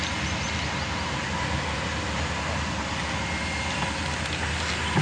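Kobelco excavator's diesel engine running steadily, a low, even drone.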